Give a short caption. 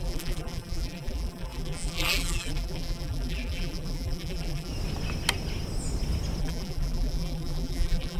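Insects trilling steadily at a high pitch, with a few sharp clicks and rustles as a compound bow and its gear are handled.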